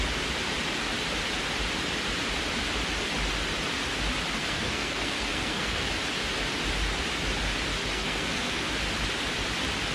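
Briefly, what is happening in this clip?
Water pouring steadily over a sloped concrete dam spillway into the pool below: an even, unbroken rush.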